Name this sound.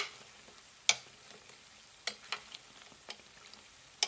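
deep frying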